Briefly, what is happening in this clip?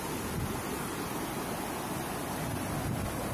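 Steady rushing of river rapids pouring over rocks, an even hiss of white water.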